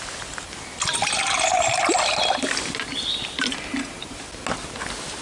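Water poured from a plastic bottle into a steel mug, splashing and trickling for about two seconds, followed by fainter handling sounds and one sharp click.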